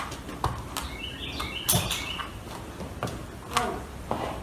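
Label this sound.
bird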